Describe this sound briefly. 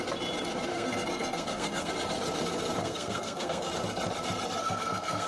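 Motor-driven ice crusher running steadily and grinding block ice, with crushed ice spilling out.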